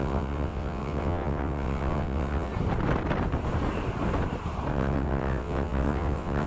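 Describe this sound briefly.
Wind blowing hard on the microphone at the open door of a moving Indian Railways passenger coach, over the steady running noise of the train on the rails.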